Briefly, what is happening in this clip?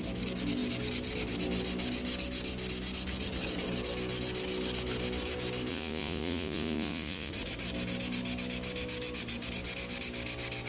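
Imagine Ink mess-free marker rubbed back and forth on the coloring page in fast, even strokes. Under it is a faint, wavering engine drone from the gardeners' power equipment outside.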